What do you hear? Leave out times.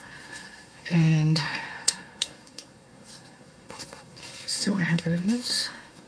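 A craft knife cutting a small slit in a paper cutout, with paper being handled.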